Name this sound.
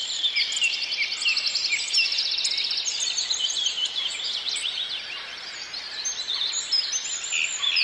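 bird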